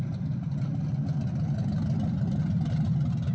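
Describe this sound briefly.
Chevy 350 small-block V8 running loud and steady.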